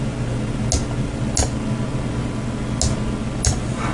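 Four sharp computer mouse clicks, in two pairs about two seconds apart, as a chess piece is picked and placed on an online board.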